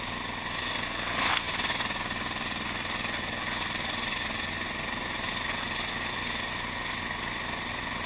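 Yamaha XT660X single-cylinder engine with a Mivv exhaust, running faint and steady at low speed, with a brief swell about one and a half seconds in.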